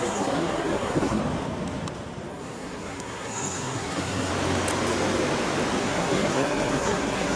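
Steady rumble of traffic noise with the distant sound of an approaching Athens Metro Line 1 electric train, a low steady hum setting in about three and a half seconds in.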